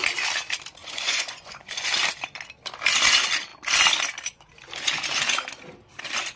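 Small steel toy pots, plates and cups clattering and clinking as a hand shuffles through a pile of them, in about seven short bursts that stop near the end.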